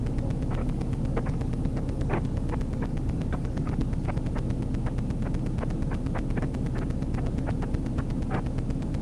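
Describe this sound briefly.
A steady low hum with scattered faint clicks and crackles.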